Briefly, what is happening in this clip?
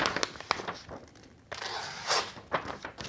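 A freshly sharpened kitchen knife slicing through a sheet of paper held in the hand, a series of short papery rustles and swishes as the blade cuts: a paper-slicing test of the edge.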